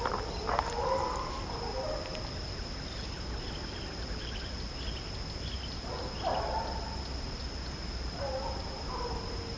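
Distant hunting dogs baying on a wild boar's trail, a few drawn-out cries that come and go, over a steady high insect drone. A run of short high chirps, like a small bird, falls in the middle.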